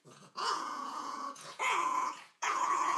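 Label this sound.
dog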